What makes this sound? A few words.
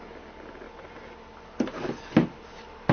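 pencil compass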